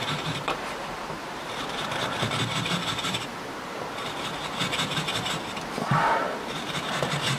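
Carving chisel scraping over a small wooden figure in several short runs of faint scraping, with one sharp tick about half a second in: the surface is being textured with rows of small shallow chisel cuts.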